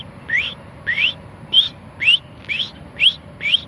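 A man whistling an imitation of an American robin's call: a quick series of about eight short, sharp 'preep' notes, each rising in pitch, at roughly two a second, made with the tongue just behind the teeth.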